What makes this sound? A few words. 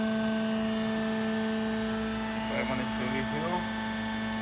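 roll forming machine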